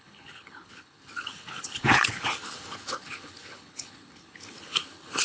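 A dog chewing a treat, faint scattered crunching clicks with a short louder patch about one and a half seconds in, the rest near silence.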